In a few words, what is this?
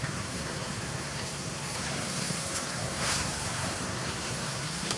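ambient noise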